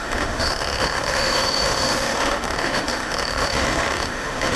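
Electric hand mixer running, its twin beaters whipping a thick cream cheese mixture in a glass measuring jug. The motor gives a steady high whine, and the beaters scrape and click against the glass.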